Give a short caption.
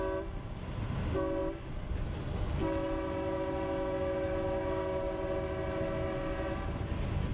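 EMD SW8 diesel switchers with their eight-cylinder 567 engines running under load as the freight train rolls by.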